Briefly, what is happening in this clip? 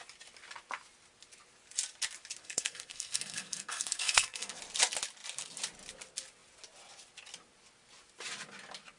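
Trading card pack wrappers being torn open and crinkled, and cards handled.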